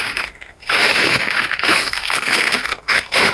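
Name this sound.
rooster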